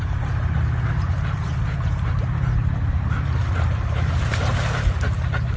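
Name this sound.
water splashing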